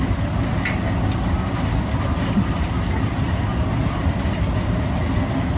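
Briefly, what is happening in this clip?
Steady machinery drone in a poultry house.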